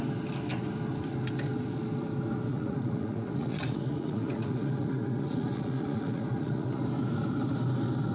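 Steady low hum of a pellet grill running with its lid open, with a few sharp metallic clicks as long tongs knock against the grill grate while the steaks are turned.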